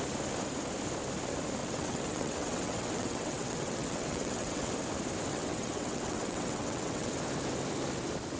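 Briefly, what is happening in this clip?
Turbine helicopter running on the ground close by with its rotor turning: a steady, loud rush of rotor noise with a high, even turbine whine.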